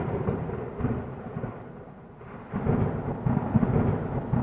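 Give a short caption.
Thunderstorm.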